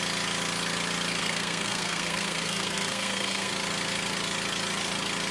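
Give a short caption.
Kohler K341 single-cylinder cast-iron engine running steadily with no muffler fitted, so the open exhaust is particularly loud.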